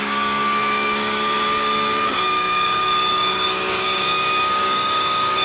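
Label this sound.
race car engine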